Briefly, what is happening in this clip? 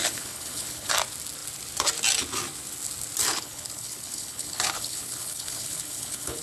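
Bihon rice-stick noodles sizzling in a hot pot while kitchen tongs toss and stir them.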